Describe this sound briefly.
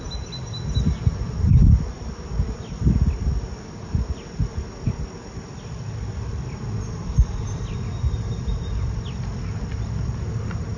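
Honey bees buzzing around an open hive, a steady hum with occasional short knocks from frames and a hive tool being handled.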